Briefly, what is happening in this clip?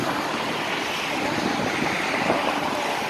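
Steady hiss of road traffic going by.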